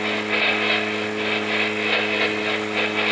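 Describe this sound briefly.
A steady low hum with several evenly spaced overtones, under faint irregular crackling.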